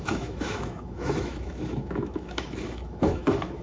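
Handling noise from a cardboard shipping box as its lid and flaps are lifted and pushed: scattered soft taps and light scrapes, with one louder knock a little after three seconds in.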